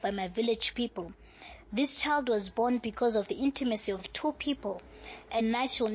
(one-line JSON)
{"title": "Makokoba, Bulawayo, Zimbabwe - Soneni celebrates her mother…", "date": "2012-10-27 13:35:00", "description": "…and all the mothers raising children with disabilities. We recorded an interview and some of her poems with Soneni in her home. It’s about midday and a party was getting into full swing across the road…\nSoneni Gwizi is a writer and poet, an award-winning activist for the rights of women and differently abled people, a broadcaster with ZBC and currently an UNWTO ambassador 2013.", "latitude": "-20.15", "longitude": "28.59", "altitude": "1342", "timezone": "Africa/Harare"}